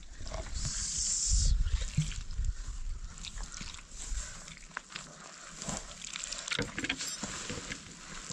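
Water poured from a plastic jug into a metal pot of flour, a short splashing hiss about a second in, then hands kneading and squeezing the wet dough in the pot, small irregular squelches and rustles. A single sharp knock about six seconds in.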